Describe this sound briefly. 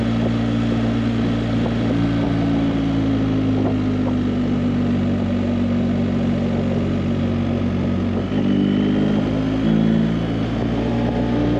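Motorcycle engine running at road speed, steady and loud.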